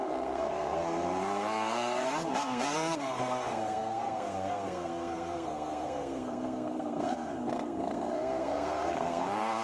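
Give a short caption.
Motocross dirt bike engine being ridden hard.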